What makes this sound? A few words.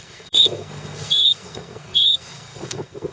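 whistle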